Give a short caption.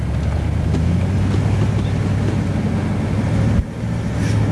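Low engine drone with road and wind noise, heard from inside a car driving alongside a passenger train.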